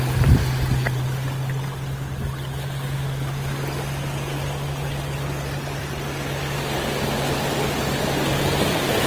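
Sea water washing and swirling against the rocks, with a steady low hum underneath and a single knock about half a second in.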